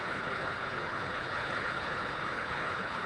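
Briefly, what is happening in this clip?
A 600 cc sportbike engine pulling away and accelerating.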